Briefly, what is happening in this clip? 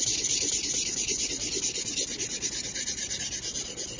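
Steel blade of a Deba knife being rubbed back and forth on a Shapton Glass whetstone, a steady gritty scraping while the cutting edge is ground toward a burr.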